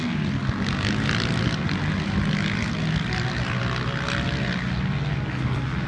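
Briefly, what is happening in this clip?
Supermoto racing motorcycles running around the circuit, their engines revving up and dropping back again and again as the riders shift gears.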